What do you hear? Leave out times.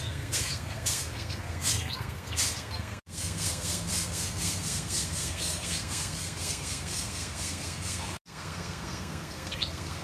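Birds chirping in short calls over a steady low hum.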